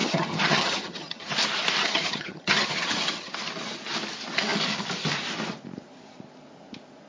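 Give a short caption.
Crumpled brown kraft packing paper rustling and crinkling as it is handled and pulled about in a cardboard box, in irregular bursts.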